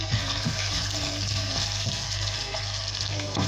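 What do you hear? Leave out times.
Sliced red onions sizzling in hot mustard oil with whole spices in a nonstick wok, stirred with a wooden spoon that knocks against the pan now and then.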